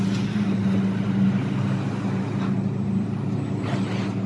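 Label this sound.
pool float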